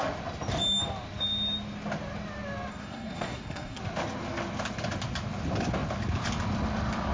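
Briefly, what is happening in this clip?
Rear-loader garbage truck's engine idling with a steady low hum, while several crew members talk nearby and a few sharp knocks sound.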